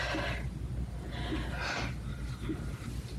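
A woman breathing out hard from exertion, faint: one long exhale at the start and a shorter one a little after one and a half seconds in, over low room hum.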